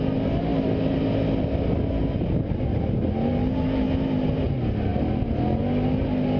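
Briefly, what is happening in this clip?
ATV engine under way on a dirt trail, heard from a camera mounted on the quad itself.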